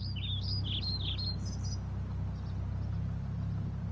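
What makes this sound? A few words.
bird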